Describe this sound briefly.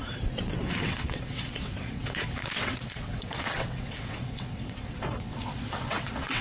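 Crinkling and crackling of a holographic foil packet handled close to a microphone, heard as scattered sharp clicks and rustles.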